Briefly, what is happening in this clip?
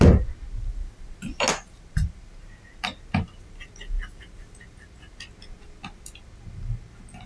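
Light clicks and taps of small hand tools and parts on a Xiaomi Redmi Note 9 Pro being taken apart, as a pin, screwdriver and tweezers work on the phone and its small screws.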